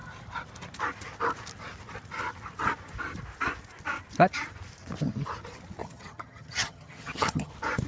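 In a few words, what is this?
dog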